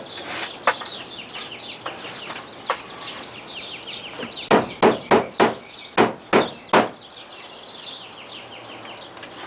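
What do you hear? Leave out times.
A pneumatic staple gun firing with sharp snaps.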